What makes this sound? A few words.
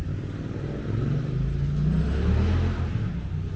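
vehicle engine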